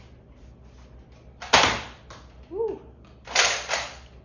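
Nerf blaster firing foam darts: one sharp puff of air about two seconds in, then two more shots in quick succession near the end.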